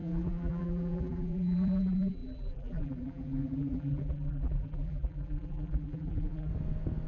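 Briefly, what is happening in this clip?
Small kei-car engine heard from inside the cabin under racing load.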